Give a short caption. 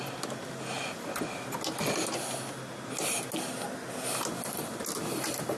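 Scattered light clicks and small metallic clinks of fountain-pen hardware being handled and pressed together, as the post cap is pressed onto the barrel using the lathe tailstock as a press.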